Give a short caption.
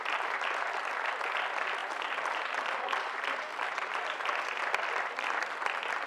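Audience applauding: many hands clapping in a dense, even stream at a steady level.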